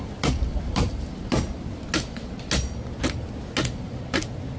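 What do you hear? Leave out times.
Knife chopping on a cutting board.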